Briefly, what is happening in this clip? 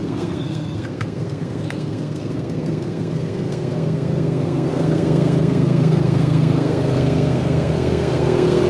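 A motor vehicle's engine passing by.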